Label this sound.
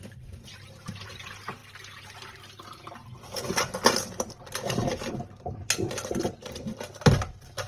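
tap water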